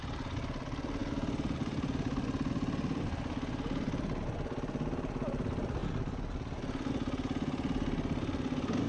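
Dual-sport motorcycle engine running steadily at low speed, heard from the rider's own bike, with an even pulsing throb; it cuts off suddenly near the end.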